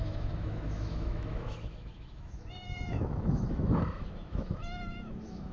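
Tuxedo stray cat meowing twice, about two seconds apart, each meow short and high, over a low background rumble.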